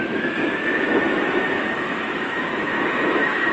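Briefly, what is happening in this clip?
Jet airliner's engines running steadily.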